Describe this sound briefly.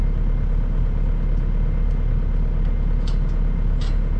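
A heavy machine's engine idling steadily, with a few faint clicks over it.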